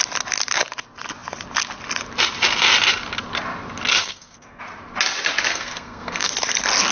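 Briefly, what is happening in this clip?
Trading cards handled and shuffled with scattered soft clicks.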